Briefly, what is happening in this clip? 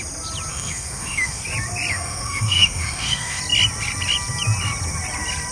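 Birds chirping in many quick, short calls over a steady high-pitched insect drone.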